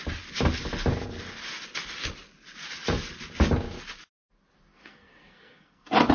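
Hands handling the steel pinion and bearing of a differential on a metal workbench: rag rustling with scrapes, clicks and clinks of metal. The sound breaks off to silence about three and a half seconds in, then comes a short loud clatter just before the end.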